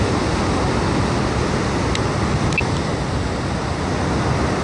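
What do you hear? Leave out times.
Steady rushing noise of wind and sea water at sea.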